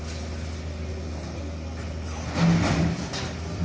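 Heavy diesel engines of demolition machinery and a truck running steadily, with a louder burst of noise about two and a half seconds in that lasts around half a second.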